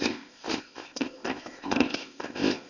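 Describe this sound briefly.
Hard clear ice being bitten and chewed: a continuous run of sharp cracks and crunches.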